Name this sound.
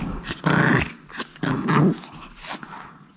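dog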